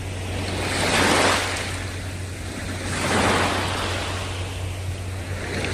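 Small sea waves breaking and washing up onto a sandy shore, three surges of surf about two and a half seconds apart. A steady low hum runs underneath.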